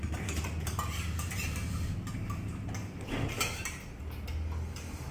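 Stainless steel cups, spoon and plates clinking and knocking now and then, with a steady low hum underneath.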